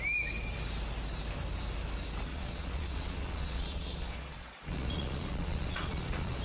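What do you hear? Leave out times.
Insects chirping steadily in woodland, a high trill with regular pulses.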